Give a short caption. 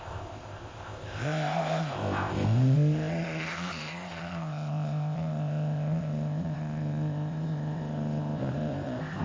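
Volkswagen Golf Mk2 rally car on a snow stage. Its engine note falls as it slows.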